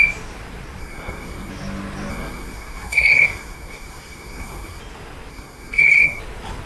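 Common kestrel nestlings giving three short, high-pitched calls, about three seconds apart.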